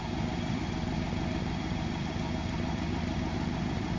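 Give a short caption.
Chevrolet Chevelle SS's V8 idling steadily through its exhaust, with no revving.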